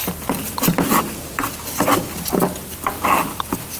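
Negative battery terminal clamp and its cable being wiggled and pulled off the battery post by gloved hands: a string of light, irregular clicks and knocks.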